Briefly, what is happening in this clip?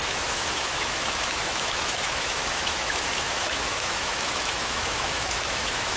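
Steady falling rain from a recorded rain soundscape: an even hiss of rainfall with scattered individual drops ticking through it.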